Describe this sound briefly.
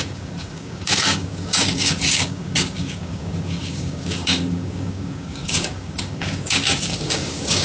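Small child's scissors snipping paper in short, irregular cuts along curvy lines, each snip a faint click.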